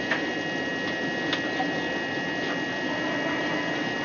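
Inside a moving electric passenger train: steady running noise of wheels on the rails, with a constant high whine and a few faint clicks.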